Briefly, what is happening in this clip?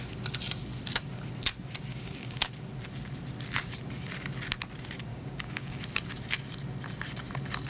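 Hands handling paper hexagons and a pentagon and fixing them with Scotch tape: scattered crinkles, rustles and short tearing sounds of paper and tape, over a steady low hum.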